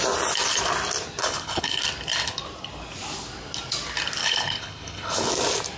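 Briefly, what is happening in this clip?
Metal spoon stirring and scraping through crushed ice in a glass bowl.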